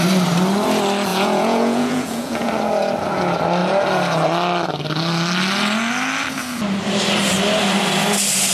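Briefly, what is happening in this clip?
Audi quattro rally car's turbocharged five-cylinder engine driven hard on a stage, revving up and dropping back again and again through gear changes.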